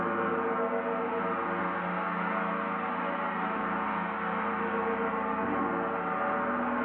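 Gong sounding in a steady, sustained wash of many overlapping ringing tones, with no distinct strikes standing out.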